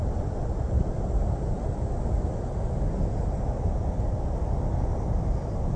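Wind buffeting the camera's microphone outdoors: a steady, low, pitchless rumble.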